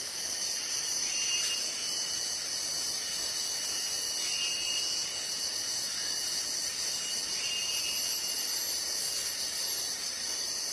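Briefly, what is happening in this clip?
Steady, high-pitched chorus of rainforest insects droning without a break.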